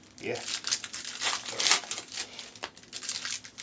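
Trading cards and their packaging being handled, with irregular crinkling and rustling.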